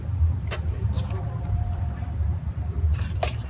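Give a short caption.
Cardboard packaging and paper inserts handled by hand: scattered taps, scrapes and rustles.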